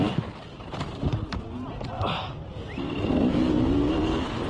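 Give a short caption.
Enduro motorcycle engine ridden hard, revving up and down in short bursts, its pitch repeatedly rising and falling as the throttle is opened and closed.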